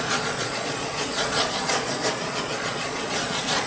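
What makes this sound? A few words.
torch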